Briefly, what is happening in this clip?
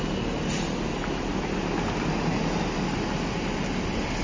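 Coach bus diesel engine running as the bus pulls slowly away, a steady low rumble.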